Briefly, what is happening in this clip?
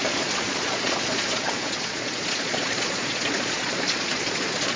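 Heavy rain falling steadily onto flooded ground: a dense, even patter of drops on standing water.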